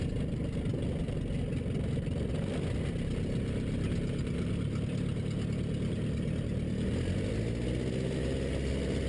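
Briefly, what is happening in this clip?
Zlin Z-126's Walter Minor four-cylinder air-cooled piston engine running at low power while the aircraft taxis on grass, heard from the cockpit.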